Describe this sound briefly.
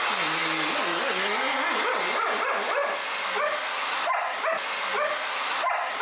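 A border collie grumbling and whining in protest at being blow-dried, its voice wavering up and down without pause, over the steady rush of a hair dryer.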